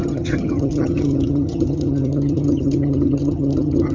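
Aquarium pump humming steadily, with water bubbling and faint irregular ticks.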